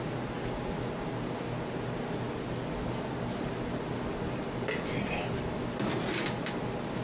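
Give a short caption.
Small brush stroking over an oil-based clay sculpture, a series of soft, quick scratches as lighter fluid is brushed on to smooth the surface, over a steady low hum.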